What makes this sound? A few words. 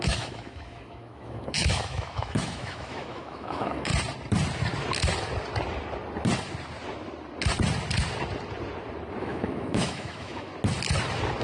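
fireworks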